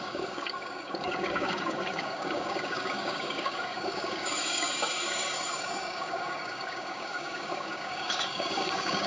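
Scuba divers' exhaled air bubbles rushing and gurgling underwater.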